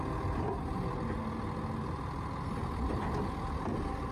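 Automated side-loader garbage truck running steadily as its hydraulic arm lifts and dumps a wheeled cart, with two sharp clanks, one under a second in and one near the end.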